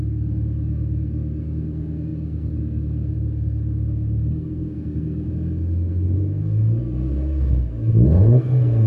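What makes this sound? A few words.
car exhaust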